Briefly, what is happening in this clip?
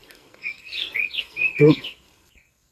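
Small birds chirping in several quick runs of short high notes.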